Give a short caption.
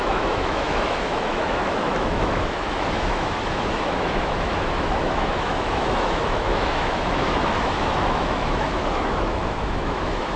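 Surf washing onto a sandy beach as a steady, even rush of breaking waves, with wind buffeting the microphone.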